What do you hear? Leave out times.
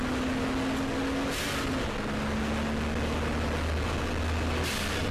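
Turbocharged Holden VL Commodore race car's engine heard from inside the cockpit, running hard at racing speed.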